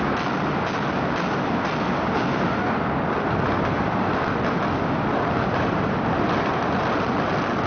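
Dynamite demolition charges firing in sequence inside a high-rise building: a rapid run of blasts, about two a second, blurring into one continuous loud rumble.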